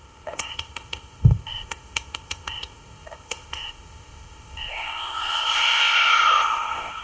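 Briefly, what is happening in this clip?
A newborn baby crying in two long wails.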